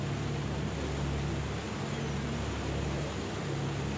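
A cruise boat's engine hums steadily and low under the rushing of its churning wake and wind on the microphone.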